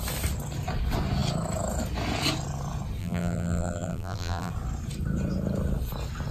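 Domestic cat purring, a low steady purr that comes in stretches of a second or so, broken briefly with each breath.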